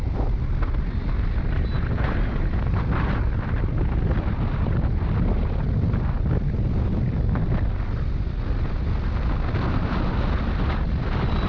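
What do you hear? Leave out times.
Wind buffeting the microphone of a motorcycle moving at highway speed, a loud, steady rumble with the bike's running noise mixed in.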